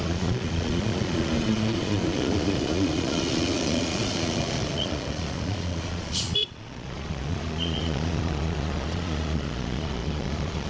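Motorcycle riding through city traffic: engine running with wind noise on the rider's camera microphone and surrounding road traffic. An engine note sinks in pitch over a few seconds, and a sharp click with a brief dip in level comes about six seconds in.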